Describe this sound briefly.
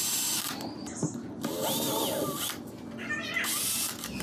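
Cordless drill with a twist bit drilling through thin strips laid on a wooden board.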